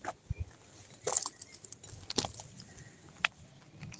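Loose limestone gravel clicking and crunching underfoot: four separate faint clicks of stone on stone, about a second apart.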